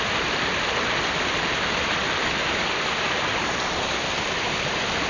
vancouver, grouse mountain, vivid fast stream